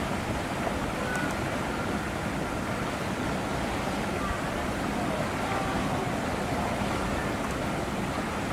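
Steady rushing outdoor ambience, with a few faint, short whistle-like glides.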